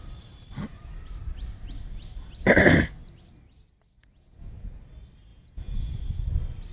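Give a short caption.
Wind rumbling on the microphone, with small birds chirping faintly.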